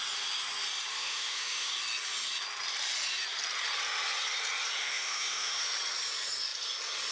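Handheld electric grinder abrading a black stone idol: a steady, loud grinding rasp with a thin high motor whine, unbroken throughout.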